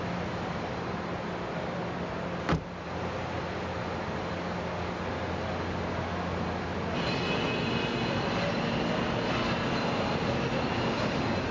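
Car assembly plant machinery: a steady hum and hiss with a single sharp click a little under three seconds in, and higher whining tones joining about seven seconds in.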